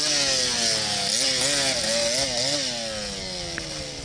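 Small dirt bike engine revving: a run of quick throttle blips about a second in, over a pitch that falls away steadily as the engine eases off.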